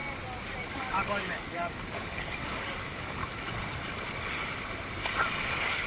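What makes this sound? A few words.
river water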